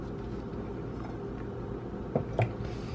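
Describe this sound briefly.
A person biting and chewing a toasted sandwich.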